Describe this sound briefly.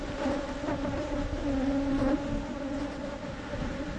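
A colony of wild honey bees buzzing in a steady, dense hum around their exposed comb as their ground nest is dug out.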